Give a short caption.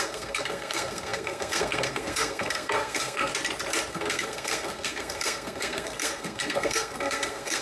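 Juki LU-563 industrial walking foot sewing machine on a servo motor with a 50 mm pulley, stitching at low speed through fabric: a steady run of stitch clicks over a faint motor hum.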